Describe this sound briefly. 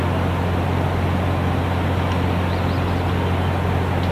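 A steady low mechanical hum under an even hiss, unchanging throughout.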